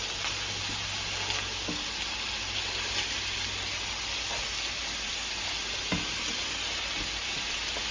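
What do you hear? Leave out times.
Ground-beef patties sizzling steadily as they sear in a frying pan over moderate heat, with a few sharp taps and scrapes of a spatula against the pan as they are flipped.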